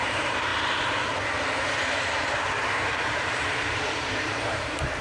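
Howling of an Embraer E195-E2's Pratt & Whitney PW1900G geared turbofan engines as the jet taxis past, a steady hissing whine that swells and eases and fades a little near the end. A single sharp click about five seconds in.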